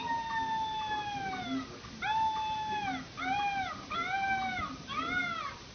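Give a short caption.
A cat meowing through small laptop speakers: one long falling meow.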